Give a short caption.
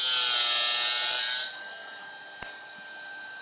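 CNC spindle driving a 0.8-module gear cutter through a brass gear blank: a steady spindle whine.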